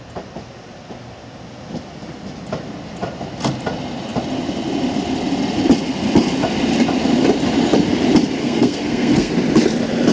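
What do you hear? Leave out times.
Class EN57 electric multiple unit running past and away.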